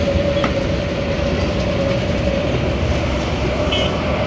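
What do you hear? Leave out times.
Intercity bus running on the highway, heard from inside the cabin: a steady engine and road drone with a whine that rises slowly in pitch as it goes.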